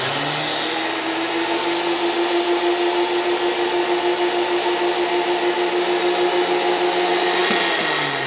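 DeWALT DW735 thickness planer running with no wood going through it. The motor and cutter head come up to speed in about half a second and run steadily. About seven and a half seconds in they are switched off and wind down, falling in pitch.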